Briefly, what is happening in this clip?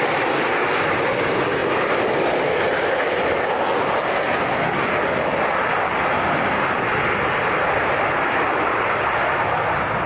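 Hawker Siddeley Nimrod's four Rolls-Royce Spey turbofans at high power on a low pass and climb-away: a loud, steady jet roar.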